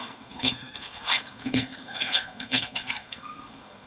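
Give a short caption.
Plastic K'NEX rods, connectors and panels clicking as they are snapped together and set down on a tabletop.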